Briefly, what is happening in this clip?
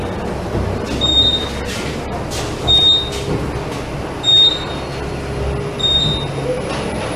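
Otis Gen2 elevator car travelling upward: a low, steady ride rumble.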